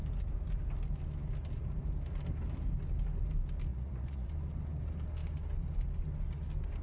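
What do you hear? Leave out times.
Car cabin noise while driving on a wet road: a steady low rumble of engine and tyres, with scattered faint ticks over it.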